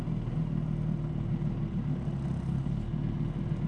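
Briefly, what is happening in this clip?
1971 Evinrude Sportster 25 hp outboard, a two-cylinder two-stroke on OMC's 22 cubic inch powerhead, running steadily under way with no change in pitch.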